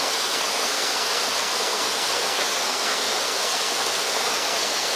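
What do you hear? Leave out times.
Steady rush of flowing water, an even hiss with no breaks or changes.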